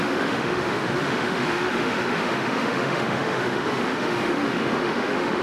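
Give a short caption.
Container freight train passing through close by: the steady, loud noise of its wagons' wheels running over the rails, holding at an even level throughout.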